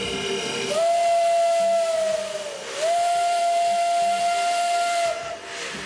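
Steam locomotive whistle blown in two long blasts over a hiss of steam. The first blast starts about half a second in, sags in pitch and breaks briefly. The second, longer blast stops cleanly just before the end.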